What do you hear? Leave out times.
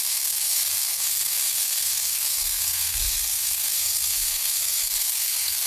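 Beef chunks searing in hot olive oil in two frying pans: a steady sizzle, with a few faint knocks as pieces are set into the pans and moved with tongs.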